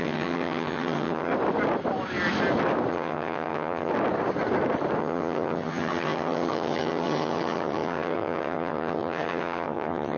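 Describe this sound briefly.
Go-kart engines running as karts lap the track, a steady mechanical noise throughout, mixed with wind on the microphone.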